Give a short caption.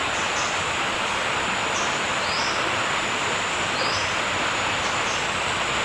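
Steady outdoor background noise: an even rushing hiss with a thin, steady high whine over it and a few faint, short high chirps.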